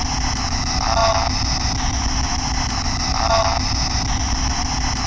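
Spirit box radio static hissing steadily, with a short voice-like burst repeated three times, about two and a half seconds apart. The uploader hears the burst as a female voice saying "go".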